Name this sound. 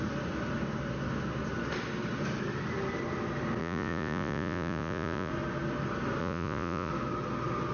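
vertical lathe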